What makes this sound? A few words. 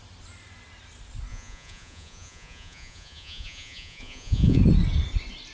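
songbird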